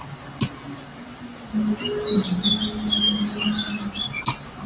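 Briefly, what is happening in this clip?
Computer keyboard keys clicking at irregular intervals as someone types. A small bird chirps in short twittering bursts a few times in the background.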